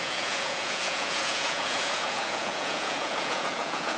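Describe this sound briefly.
A CSX diesel locomotive approaches and passes.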